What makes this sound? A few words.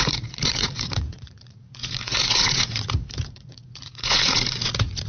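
card pack wrapper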